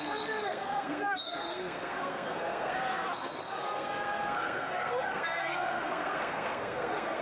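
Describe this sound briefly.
Busy wrestling-tournament arena: many voices calling and shouting at once from coaches and the crowd, with about five short referee whistle blasts from the mats.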